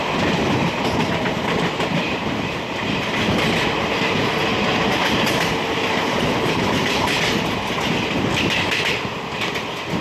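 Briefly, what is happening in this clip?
Express passenger train running at speed, heard from inside the carriage: a steady rumble and rush of wheels on rails, with wheels clicking over the track at uneven intervals.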